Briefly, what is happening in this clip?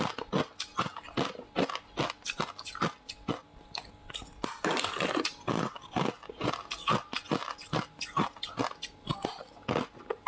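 Hard ice being bitten and chewed: a dense, rapid run of sharp crunches and cracks, with no break.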